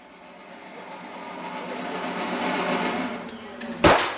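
A single .44 Magnum shot from a Ruger revolver about four seconds in, with a short echo off the indoor range's walls. Before it, a steady hiss grows louder.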